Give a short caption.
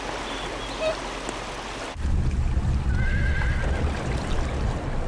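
Outdoor noise with a few faint short chirps.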